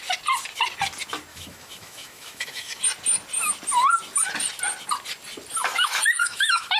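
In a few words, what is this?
dog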